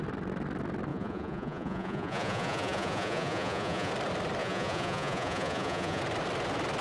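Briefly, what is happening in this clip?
Sikorsky CH-53E Super Stallion three-engine heavy-lift helicopter running, a steady heavy rotor and turbine noise.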